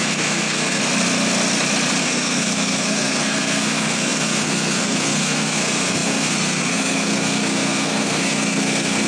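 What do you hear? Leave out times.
Woodland Mills HM126 portable bandsaw mill's gasoline engine running steadily under load while the band blade cuts through a large black walnut log.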